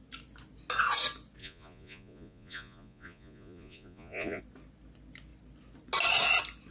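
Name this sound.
cutlery on pot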